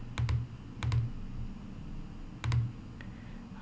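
Computer mouse clicking: several separate, sharp clicks at irregular spacing, some with a dull low knock, as blocks are placed one by one.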